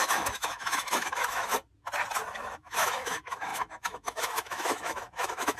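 Pointed tool scratching and pricking aluminium foil stretched tight over a round container: a fast run of short, crisp scratches, with two brief pauses a little after one and a half and two and a half seconds in.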